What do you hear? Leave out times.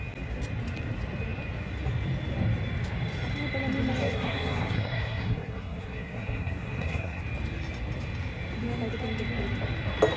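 Steady low rumble with a high whine, like jet airliner cabin noise played over a hall's sound system, under murmuring audience voices.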